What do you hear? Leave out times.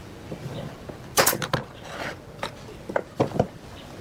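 Wooden slats knocking and clattering as they are picked up, stood on end and set against a round wooden base on a wooden workbench: irregular taps and knocks, a few of them sharper.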